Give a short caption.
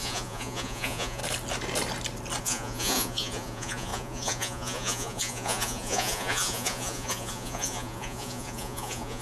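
Close-miked chewing and biting of noodles and fried food: irregular wet mouth clicks, smacks and small crunches.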